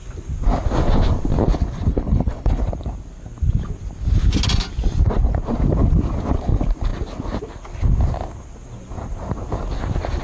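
Irregular knocks, thumps and rustling of handling noise as the camera is jostled and bumped against clothing and the hull of a small fishing boat, with a brief hiss about four and a half seconds in.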